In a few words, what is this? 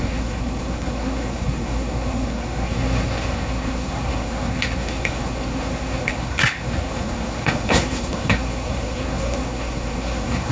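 floor impacts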